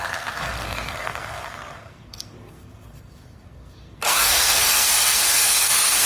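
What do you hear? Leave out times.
Power drill drilling into an oiled metal drawer slide. After a few handling clicks.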